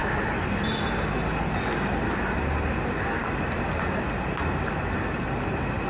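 Steady street traffic noise, an even rush of passing vehicles, with one sharp click about four and a half seconds in.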